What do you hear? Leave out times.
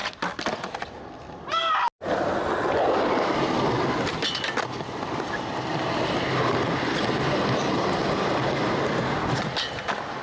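Skateboard wheels rolling over concrete, with sharp clacks of the board striking the ground now and then.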